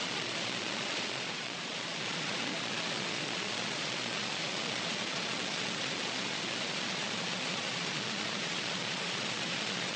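Steady rush of a waterfall and the fast stream running over rocks below it.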